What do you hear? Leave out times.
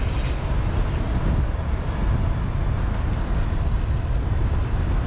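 Wind rumbling on the microphone of a moving e-bike, mixed with road and traffic noise from the street.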